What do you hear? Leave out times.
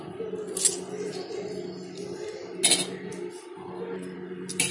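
Metal spoon stirring rice in a steel pan: soft scraping with a few sharp clinks and scrapes of the spoon against the pan.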